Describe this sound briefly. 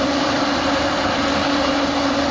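Diesel engine of a JCB tracked hydraulic excavator running steadily under working load as it digs and swings.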